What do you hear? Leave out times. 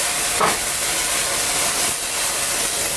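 Cognac flambéing in a hot skillet: a steady sizzling hiss as the alcohol burns off over the pan drippings, with a few short knocks as the pan shifts on the stove.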